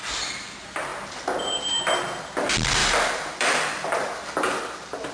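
Footsteps on a hard floor: sharp echoing knocks about two a second that start abruptly. The loudest, about two and a half seconds in, has a deep thump.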